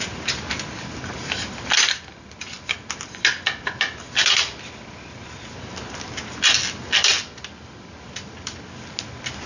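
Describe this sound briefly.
Timing chain and plastic chain guides being handled and fitted onto a BMW M54 engine block: scattered sharp metallic clicks and clinks at irregular intervals, with light rustling between them.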